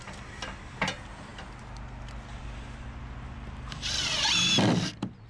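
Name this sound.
power tool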